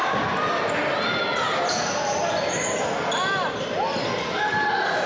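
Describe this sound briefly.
Basketball bouncing on a hardwood gym floor during a game, with players' and spectators' voices echoing in the hall.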